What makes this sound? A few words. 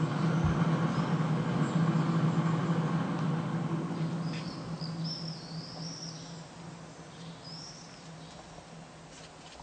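vehicle engine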